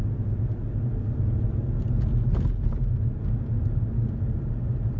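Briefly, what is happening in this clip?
Car engine and tyres heard from inside the cabin as the car pulls away and picks up speed on a snow-covered road.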